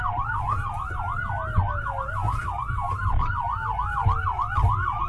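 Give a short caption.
Two police car sirens sounding together.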